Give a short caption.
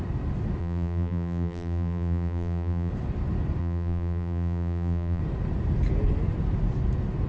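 Road noise inside a car driving slowly on a snow-covered road: a steady low rumble of tyres and engine, with a few faint ticks.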